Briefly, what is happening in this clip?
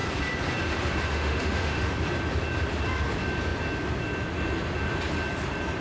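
Freight cars (tank cars, covered hoppers and boxcars) rolling past at speed: a loud, steady rumble of steel wheels on rail, with a thin steady high whine over it.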